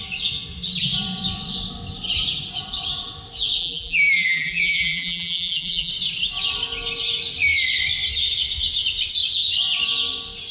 Convent of Santa Catalina de Siena, Oaxaca, Oax., Mexico - Dawn Birds After a Wedding
Recorded with a pair of DPA4060s and a Marantz PMD660
10 April 2016